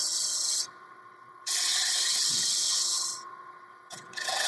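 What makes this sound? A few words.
wood lathe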